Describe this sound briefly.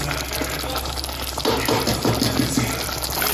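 Rice cooking in an enamel pot.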